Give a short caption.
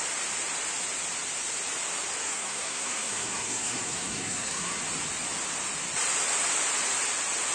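Heavy rain and strong gusting wind of a tropical cyclone lashing trees: a steady, dense hiss.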